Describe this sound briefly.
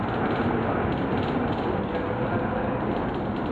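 Cabin noise inside a moving Volvo B9 Salf articulated bus: its diesel engine and road noise, a steady rumble that eases slightly over the stretch.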